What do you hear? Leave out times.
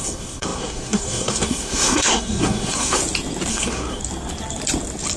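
Fingers mixing rice and chicken curry on a steel plate: soft wet squelches and scattered small clicks.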